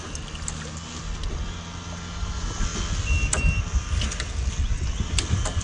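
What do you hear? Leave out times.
String trimmer (weedeater) running with a whining motor note.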